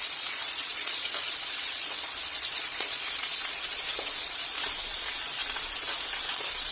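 Pieces of tuna frying in a hot grill pan: a steady sizzle with scattered small pops and crackles, cutting off abruptly near the end.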